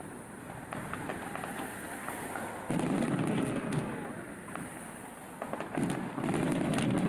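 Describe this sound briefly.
Aerial fireworks display.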